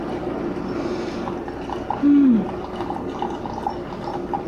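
Keurig K55 single-serve coffee brewer mid-brew: its pump running and a thin stream of coffee pouring into a mug, with small light gurgles. About two seconds in, a brief low hum falls in pitch.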